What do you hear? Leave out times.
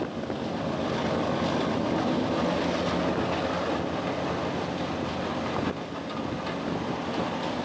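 Class 37/9 diesel locomotive 37901's Mirrlees MB275T engine running as it hauls a train.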